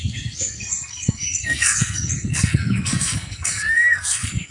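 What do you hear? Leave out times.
Birds chirping and calling.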